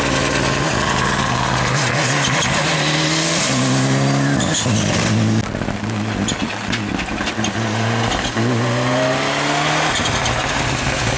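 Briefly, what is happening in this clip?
Rally cars, among them Ford Fiestas, passing at full speed on a wet tarmac stage one after another. Their engines rev up through the gears and drop at each shift or lift, over the hiss of tyres on the wet road.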